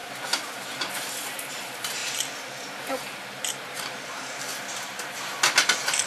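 A plastic spatula tapping and scraping against a frying pan as slices of bread are turned, with a quick run of clicks about five and a half seconds in. A steady low hum runs underneath.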